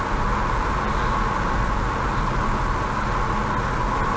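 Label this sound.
car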